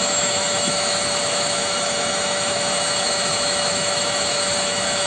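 Parkside PHLGA 20-Li A1 cordless heat gun running steadily on its 550 °C setting: the small fan motor gives a steady whine over the rush of air from the nozzle.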